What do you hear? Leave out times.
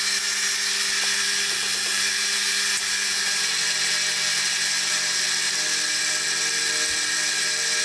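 Milling machine running steadily, its 6 mm four-flute end mill cutting a slot through steel plate from hole to hole.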